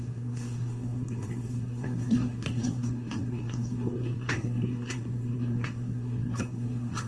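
Close-up chewing of a sausage, egg and cheese biscuit sandwich just bitten into: faint, irregular mouth clicks over a low steady hum.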